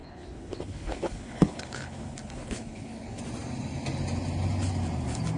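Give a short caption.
A road vehicle passing.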